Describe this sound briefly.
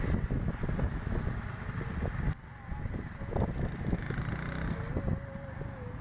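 Road noise from a moving vehicle, with heavy wind buffeting the microphone in irregular gusts, and traffic passing close by.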